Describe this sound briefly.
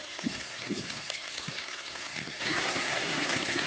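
Water pouring from bamboo spouts and splashing into a cement-lined pond.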